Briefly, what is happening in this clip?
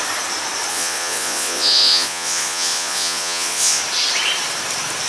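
Forest ambience: a steady insect drone with birds chirping.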